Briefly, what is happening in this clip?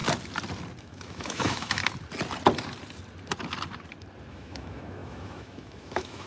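Plastic garbage bags rustling and crinkling as gloved hands rummage through a trash bin, with a few sharp knocks as items are shifted.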